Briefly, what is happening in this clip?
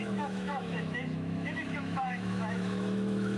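Yamaha R1 sportbike engine held at high revs through a rear-tyre burnout, the revs sagging and climbing back several times, with the spinning rear tyre squealing on the tarmac.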